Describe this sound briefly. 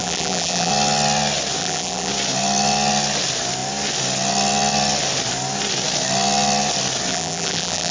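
Gas-powered string trimmer running at high throttle.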